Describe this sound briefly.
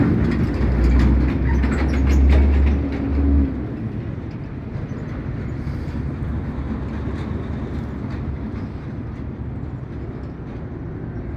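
Heavy vehicle going past.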